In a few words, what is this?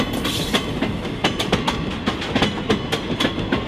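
steam train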